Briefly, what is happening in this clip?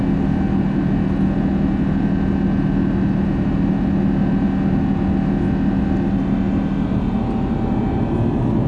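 Steady cabin drone of an Airbus A330neo airliner in flight, its Rolls-Royce Trent 7000 turbofans giving a loud, even rumble with a strong low hum, heard from a seat by the wing.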